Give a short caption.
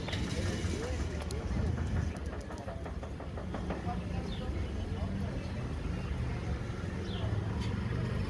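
Motor vehicle engine running nearby, a low hum that shifts in pitch.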